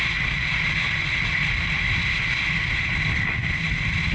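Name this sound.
sled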